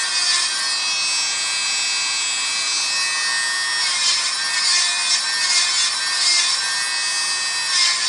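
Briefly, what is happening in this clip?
Handheld podiatry nail drill running with a steady high whine while its cone-shaped burr smooths down toenails after cutting.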